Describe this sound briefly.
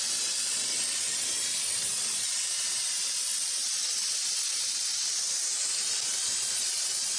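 Aerosol brake cleaner spraying in a steady, continuous hiss as it rinses brake dust off a drum brake's shoes and springs.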